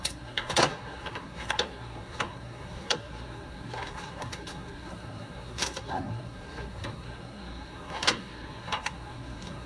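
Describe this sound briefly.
Irregular metallic clinks, taps and knocks of a steel bracket and hand tools, as an exhaust/transmission-mount bracket is worked onto its studs under the vehicle, over a steady background hum.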